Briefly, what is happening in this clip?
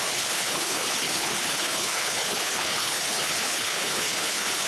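Steady, loud machine noise from a box-palletizing robot line and its conveyors.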